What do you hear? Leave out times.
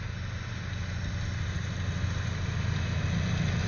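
Claas Axion tractor engine working in the field while discing, growing steadily louder as it comes closer.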